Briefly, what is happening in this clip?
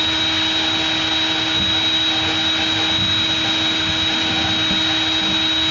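Cordless drill spinning a coarse wire cup brush against the live edge of a reclaimed wood board, stripping off the bark: a steady motor whine.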